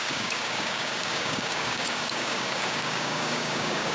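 Thick cornbread batter being poured from a glass bowl into a parchment-lined cast iron Dutch oven: faint, with scattered light ticks, one a little louder a bit past two seconds in.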